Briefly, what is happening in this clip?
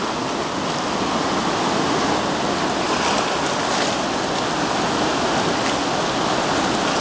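The West River in flood after hours of heavy rain, its high, fast brown water rushing steadily.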